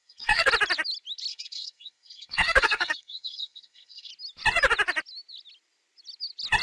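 A small animal's trembling squeak, each call falling in pitch, repeated four times about every two seconds, with birds chirping between the calls.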